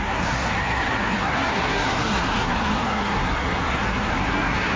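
Street traffic noise: a steady hiss of cars on the road that grows gradually louder.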